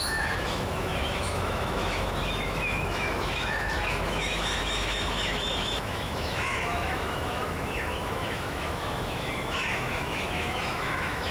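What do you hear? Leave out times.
Several birds chirping and calling, short scattered calls over a faint steady outdoor background.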